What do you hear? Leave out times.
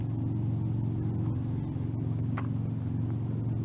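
A steady low engine drone with a few held pitched tones.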